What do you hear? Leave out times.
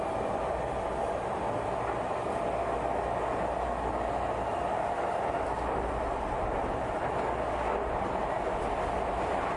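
Tokyo Metro 10000 series electric train running on the line, heard from inside the car.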